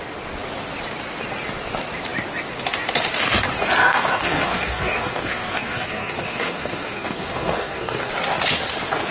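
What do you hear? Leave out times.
Steady, high-pitched chorus of insects, with irregular knocks, scrapes and rustles as a leopard wrestles a nyala carcass on a fallen tree.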